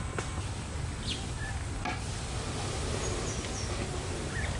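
A single sharp metal knock about two seconds in, from a long metal ladle striking the large aluminium cooking pot as cooked khichdi is scooped out. Faint bird chirps over a steady background hiss.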